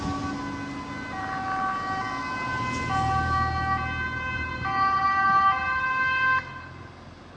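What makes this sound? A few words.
siren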